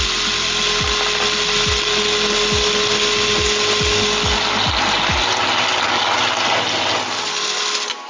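A small electric motor appliance running loudly and steadily, then cutting off abruptly near the end.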